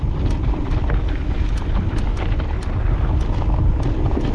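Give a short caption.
Mountain bike riding fast down a dirt trail, heard from a chest-mounted camera: tyres rumbling over the ground, wind buffeting the microphone, and many small rattles and clicks from the bike.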